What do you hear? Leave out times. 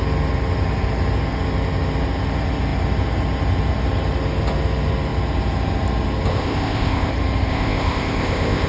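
Komatsu PC490HRD-11 high-reach demolition excavator running steadily, its diesel engine and hydraulics working a demolition shear that grips a reinforced-concrete cylinder, with a faint steady whine.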